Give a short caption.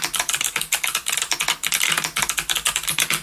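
Typing on a KBDfans Tofu 65% aluminium keyboard with an aluminium plate, stock NovelKeys x Kailh BOX Heavy Pale Blue clicky switches (60g/80g) and GMK Triumph Adler keycaps.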